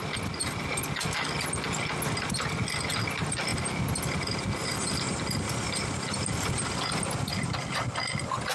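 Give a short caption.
A vehicle engine running steadily, with frequent rattles and knocks throughout.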